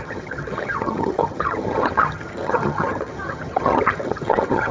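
Rowing an inflatable boat: irregular short creaks, knocks and splashes from the oars working in their oarlocks and dipping into the water.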